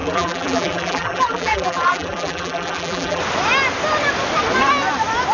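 Steady rush of flowing floodwater, with high voices calling out over it, most of them about three and a half seconds in.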